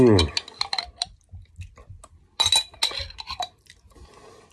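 A metal spoon clinking and scraping against a glass jar of hot chilli pickle as it is scooped out, in a few clusters of sharp clinks. It opens with a short falling vocal groan from the eater.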